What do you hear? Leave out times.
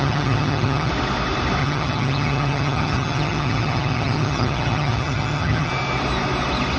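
Ender 3 Pro 3D printer running a print: stepper motors whirring in rising-and-falling pitch sweeps as the print head moves, over the steady hum of its cooling fans.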